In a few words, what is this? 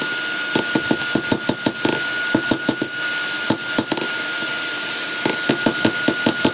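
hammer on anvil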